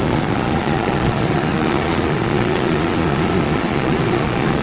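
A steady low mechanical hum with a brief low thump about a second in.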